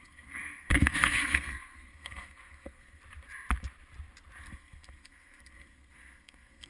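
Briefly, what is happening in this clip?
Skis swishing through powder snow in a series of turns.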